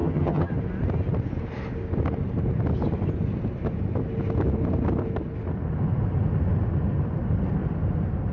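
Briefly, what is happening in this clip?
Road and wind noise from a moving car: a loud, steady low rumble with scattered small knocks and wind on the microphone.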